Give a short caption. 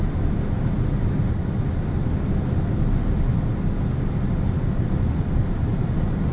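Cabin noise inside a Boeing 787-8 airliner in flight on its approach: a steady rumble of engines and rushing air, with a faint steady hum above it.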